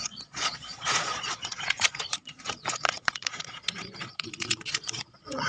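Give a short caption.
Fresh turmeric leaves crackling and rustling as they are folded by hand into a tight parcel and bound with thin wire: many short, irregular crinkles and clicks.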